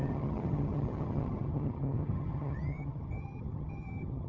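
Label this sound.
variometer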